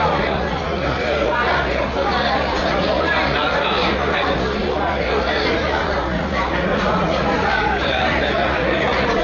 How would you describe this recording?
Artists from different countries are dinner, Sony PCM D50 + Soundman OKM II